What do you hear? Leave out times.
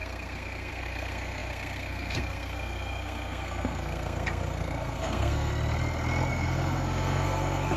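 JCB 3DX backhoe loader's diesel engine running as the machine works.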